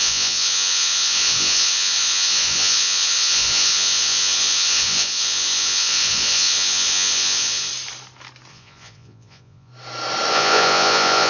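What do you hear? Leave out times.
Hikoki 7 1/4-inch cordless brushless sliding mitre saw running and cutting small segments off a hardwood strip, cut after cut.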